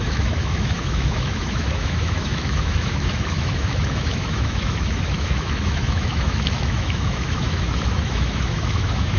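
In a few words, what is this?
hose water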